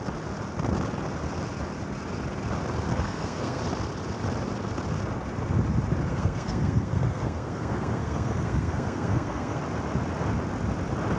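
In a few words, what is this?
wind and road noise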